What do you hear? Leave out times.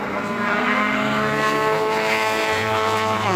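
Rally car engines at full throttle. One climbs steadily in pitch with a quick gear change.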